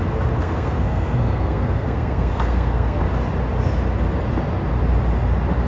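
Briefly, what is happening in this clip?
Steady low rumble with a hiss over it: room background noise, broken by a few faint knocks.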